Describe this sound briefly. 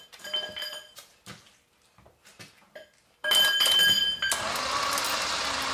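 Electric winch pulling a heavy CNC mill on rollers by its chain. A few metallic clinks and knocks come first.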